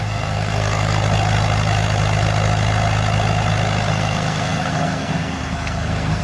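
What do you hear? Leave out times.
Komatsu PC78UU mini excavator's diesel engine working under hydraulic load beside an idling dump truck.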